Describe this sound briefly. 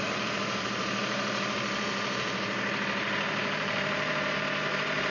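John Deere loader tractor's engine running steadily under load as it pushes a small tractor.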